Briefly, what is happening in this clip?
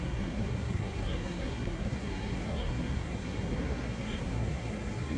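Coordinate measuring machine running an automatic measuring cycle.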